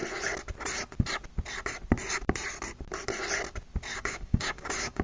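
Handwriting sound: quick, scratchy strokes of a pen on a surface as letters are written out, with brief gaps and small clicks between the strokes.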